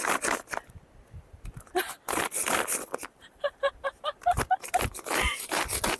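Pull-string manual food chopper being yanked hard again and again: the cord rasps out and the blades whirr inside the plastic bowl, in three quick bursts of strokes. A woman laughs in the pause between the second and third bursts.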